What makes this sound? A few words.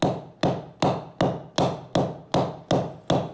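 hammer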